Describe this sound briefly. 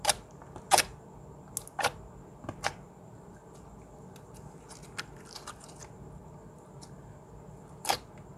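Clear glitter slime pressed and stretched by hand, making irregular sticky clicks and pops, some in quick clusters and some single, with short pauses between.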